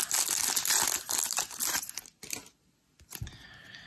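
A trading-card pack's foil wrapper being torn open and crinkled by hand: a rapid crackle that stops about two seconds in, followed by a couple of faint clicks.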